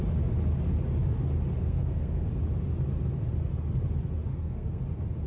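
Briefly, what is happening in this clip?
Car driving at highway speed, heard from inside the cabin.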